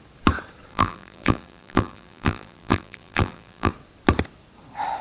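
A knife being batoned through wood: sharp wooden knocks of a baton striking the blade's spine, evenly spaced at about two a second.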